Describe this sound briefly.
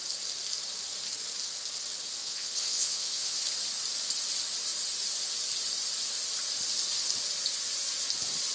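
A steady jet of water spraying onto the metal lid of a gas grill, a continuous hiss of splashing water with runoff dripping down the front.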